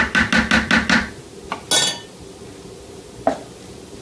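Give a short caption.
A utensil and an ice cream pint carton knocking against a plastic mixing bowl as softened ice cream is scraped and knocked out into it. There are a few light clicks and scrapes.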